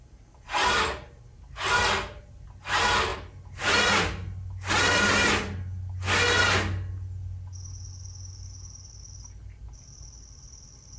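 Leadshine EL8 servo motors driving a gantry laser cutter's axes through six short moves about a second apart, each a brief rush of motion noise lasting about half a second, over a low steady hum. After the moves stop, a faint high whine comes and goes.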